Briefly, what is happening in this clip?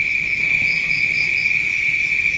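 Insects, such as crickets, trilling steadily as one continuous high-pitched drone, with short runs of quicker, higher chirping pulses coming and going over it.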